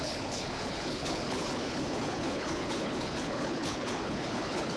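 Vintage IRT Lo-V subway car running through a tunnel, heard from inside the car: a loud, steady rumble and rattle with quick clicks of the wheels over the rail joints.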